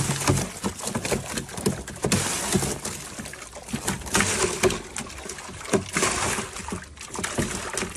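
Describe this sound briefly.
Live catfish flapping and slapping inside a cast net on wet ground, with the mesh rustling as they are worked free by hand.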